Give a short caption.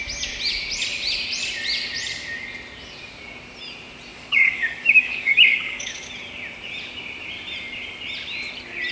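Small birds chirping.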